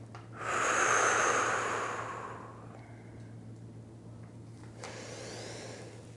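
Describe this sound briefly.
A man breathing audibly in a slow, deliberate archery breath cycle.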